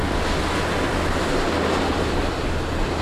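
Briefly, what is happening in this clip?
Boat engines running at speed as a dive boat passes close by, with the rush of its bow wash and wind buffeting the microphone.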